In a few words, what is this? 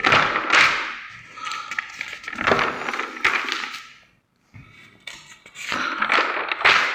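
paper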